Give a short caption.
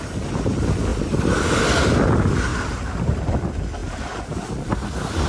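Skis sliding and scraping over groomed snow, the hiss swelling and easing with the turns, with wind buffeting the microphone.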